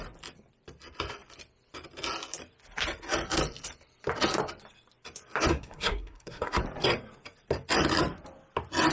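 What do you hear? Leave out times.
Hand carving gouge and chisel cutting into cottonwood bark in quick, irregular strokes, grouped in short runs with brief pauses between.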